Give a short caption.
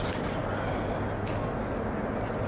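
Outdoor athletics-track ambience with voices in the background and a steady noise haze.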